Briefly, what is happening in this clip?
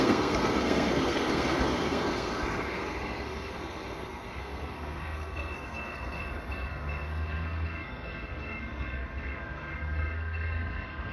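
Via Rail Siemens Venture passenger trainset passing.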